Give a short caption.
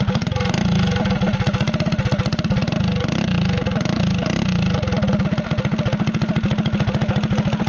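Predator 223 mini bike engine with a 275 cam, pull-started.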